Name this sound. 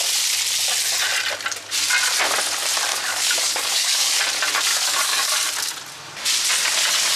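ice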